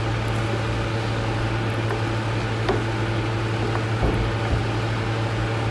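Steady low hum with a faint hiss from the kitchen, with a few soft clicks of a metal spoon stirring a pan of coconut noodle soup.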